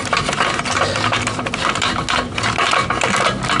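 Irregular sharp clicks and plastic rattles as a clamp is released from a lawnmower's tensioned recoil starter and the housing is handled, over a faint steady low hum.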